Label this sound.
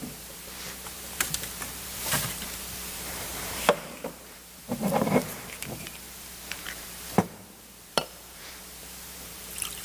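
pouring liquid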